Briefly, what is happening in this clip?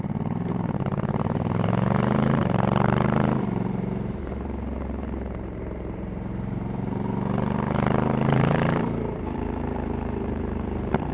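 Stock 2021 Honda Africa Twin 1100 DCT's parallel-twin engine on the move.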